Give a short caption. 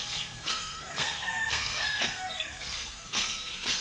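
A bolo machete chopping and slashing through tall cogon grass.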